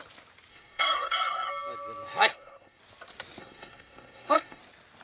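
A single bell-like ring of several tones starts suddenly about a second in and fades out over the next second and a half. Two short, sharp sounds come later and are the loudest moments.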